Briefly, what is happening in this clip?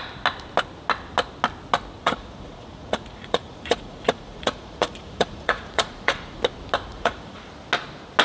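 Hatchet chopping into a wooden billet held upright on a log chopping block, roughing out a carving blank. A few scattered knocks.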